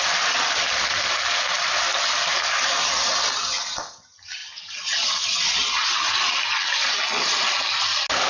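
Mutton mince and onions sizzling in hot oil in a nonstick frying pan on high flame as the mince is stirred with a silicone spatula. The sizzle drops away briefly with a click about three and a half seconds in, then carries on.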